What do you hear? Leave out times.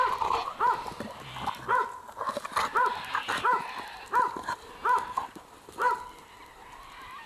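A dog barking repeatedly in play.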